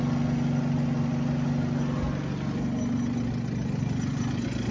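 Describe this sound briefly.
Nissan Almera N16's 1.5-litre petrol four-cylinder engine idling steadily.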